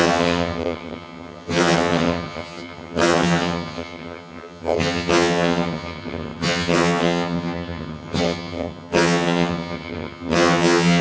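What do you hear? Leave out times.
A 25-shot consumer firework battery (cake) firing its shots in quick succession.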